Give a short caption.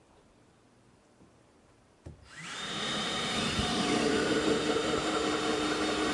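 Power drill boring a mounting hole through a canoe hull. A few light taps and clicks of handling come first.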